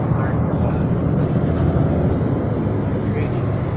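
Steady low rumble of a bus's engine and road noise, heard from inside the moving bus.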